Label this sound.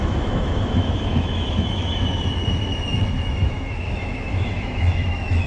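diesel railcar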